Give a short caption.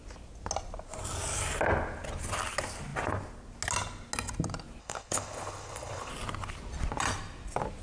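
An ordinary table knife scraping along corrugated cardboard in repeated strokes to score fold lines, with a few sharp clicks between strokes.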